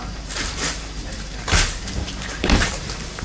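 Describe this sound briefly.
A few scattered knocks and clunks of things being moved about, about four in all.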